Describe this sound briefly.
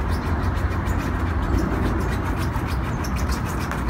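Pug puppy scratching with its claws at rubber wellington boots.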